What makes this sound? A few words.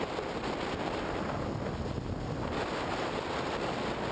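wind noise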